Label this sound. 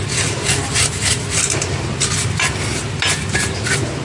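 rooster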